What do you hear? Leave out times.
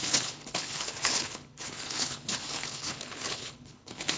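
Paper sandwich wrapper crinkling and rustling as it is unfolded by hand from around a tortilla wrap.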